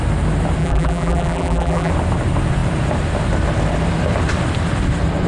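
Vehicle driving slowly along a paved road: a steady low rumble with an even hiss of road and wind noise.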